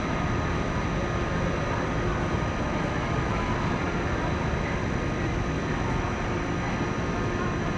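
Steady ambience of a covered railway station platform beside stationary electric trains: an even rumble and hiss with a few faint steady whining tones over it.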